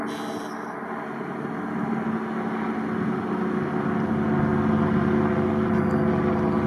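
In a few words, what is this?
engine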